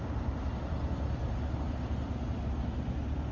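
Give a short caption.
Diesel engine of a Peterbilt semi-truck running with a low, steady rumble as the rig rolls slowly past.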